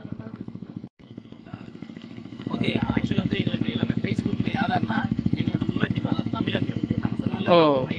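A small engine idling steadily with a fast, even pulse, under a man talking. The sound cuts out briefly about half a second in, then comes back louder.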